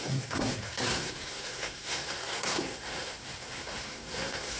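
Metallic gift-wrap paper rustling and crinkling as a present is torn open by hand, with two louder crackles about a second in and again past halfway.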